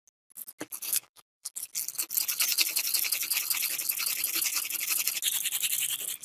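A strip of sandpaper rubbed quickly back and forth around the copper commutator of an electric chainsaw motor's armature, cleaning the commutator. A few short scrapes come first, then quiet, fast, continuous scrubbing from about one and a half seconds in that stops just before the end.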